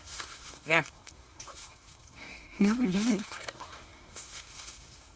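Water sloshing in short, scattered splashes around a man wading chest-deep through a muddy canal.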